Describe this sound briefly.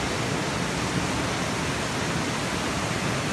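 Steady rushing water: an even, unbroken hiss that stays at one level throughout.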